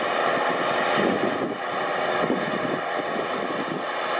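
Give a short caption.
Challenger MT765B tracked tractor's CAT C9 ACERT 8.8-litre turbocharged six-cylinder engine running steadily under ploughing load at about 1650–1700 rpm, growing louder as the tractor comes closer.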